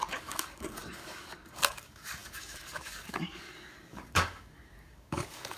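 A cardboard shipping box being unpacked by hand: rustling and scraping of cardboard, with two sharp knocks as the flaps and a cardboard insert are moved. Near the end, crinkled kraft packing paper rustles as a hand digs in among it.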